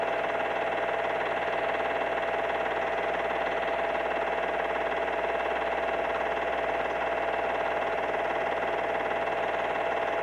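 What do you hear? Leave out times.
Steady, unchanging whirring hum with a constant high tone running through it, typical of a film projector running while old home movies are played back and re-recorded.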